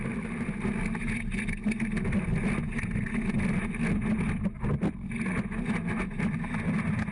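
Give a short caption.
Water rushing and spraying around a kneeboard towed at speed, picked up by a GoPro HD Hero 2 in its waterproof housing mounted on the board, with a steady low rumble.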